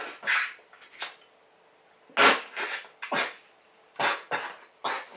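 Someone loudly slurping instant noodles eaten with chopsticks from a cup: about a dozen short, noisy slurps with brief pauses between them.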